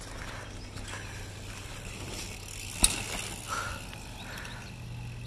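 Mountain bike rolling faintly over grass and dirt through a jump, with one sharp knock about three seconds in.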